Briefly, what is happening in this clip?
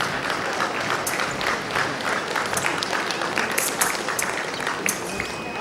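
Fencing hall ambience: a steady crowd hum with scattered, irregular claps and sharp clicks.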